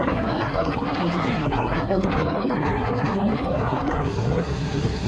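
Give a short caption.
Wind buffeting the microphone over the steady rumble of road traffic.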